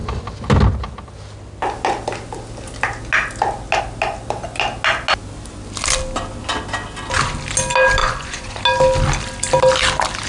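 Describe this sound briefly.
Wooden spatulas tossing raw crab pieces in thick red seasoning in a glass mixing bowl: wet squelching with light clinks against the glass.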